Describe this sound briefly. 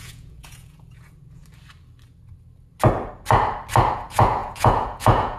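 Large vintage Chinese cleaver chopping red onions on an end-grain wooden cutting board: runs of quick knocks of the blade on the wood, with quieter stretches between them.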